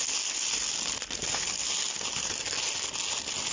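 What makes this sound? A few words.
plastic wrapper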